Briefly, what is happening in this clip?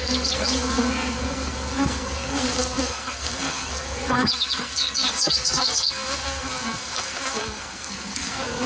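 A honeybee colony buzzing steadily from an open hive, the combined hum of many bees on the frames. A few sharp knocks stand out.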